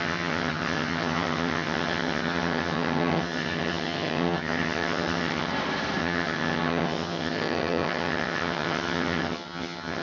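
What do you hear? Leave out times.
Servo-driven bag-on-roll making machine running: a steady, dense mechanical clatter of many small rapid clicks from its sealing, cutting and automatic winding units.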